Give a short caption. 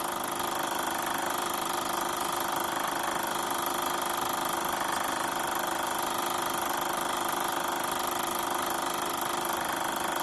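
Super 8 film projector running, its motor and film mechanism making a steady hum with no soundtrack playing.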